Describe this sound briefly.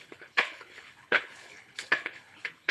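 Husked coconuts knocking against one another as they are picked off a pile and tossed into woven bamboo baskets.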